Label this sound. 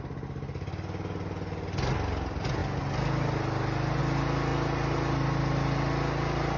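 lawnmower engine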